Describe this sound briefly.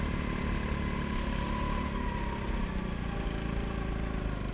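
Go-kart engine running hard, heard from on board the kart, its pitch rising and falling several times as the kart accelerates and slows through the corners.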